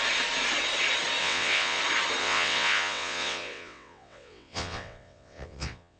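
Cordless handheld vacuum switched on, running with a steady high whine for about three and a half seconds, then switched off and spinning down with a falling whine. Two knocks follow near the end.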